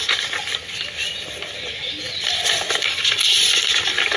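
Sheets of paper rustling and crinkling as they are handled and turned over, in irregular short bursts that are busier in the second half.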